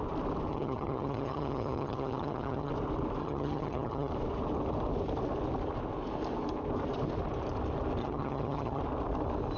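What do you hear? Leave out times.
Wind buffeting the camera microphone over the rumble of fat-bike tyres rolling on the trail, with scattered small clicks and rattles from the bike.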